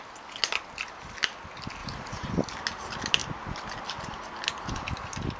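A Labrador puppy chewing a raw chicken leg: irregular sharp crunches and clicks of teeth working on the meat and bone.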